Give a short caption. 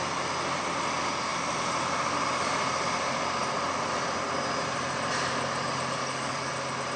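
Loram rail grinder working along the track: a loud, steady rushing noise of grinding on the rails over a steady low hum from the machine.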